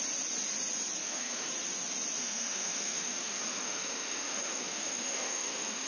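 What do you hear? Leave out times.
Outdoor ambience: a steady high-pitched drone.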